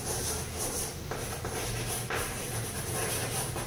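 Chalk writing on a blackboard: faint scratching and light taps of the chalk, with one sharper tap a little past halfway.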